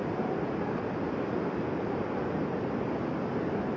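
Swollen mountain stream rushing over rocks in a steady, unbroken noise, the water risen high after heavy rain.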